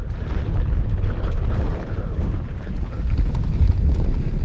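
Mountain bike rattling down a rough, rutted downhill trail: tyre rumble with a steady clatter of the bike's parts and wind buffeting the microphone.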